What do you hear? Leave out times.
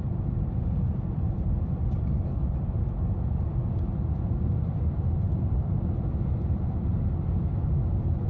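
Steady low rumble of engine and tyre noise heard inside a car's cabin while it cruises at motorway speed.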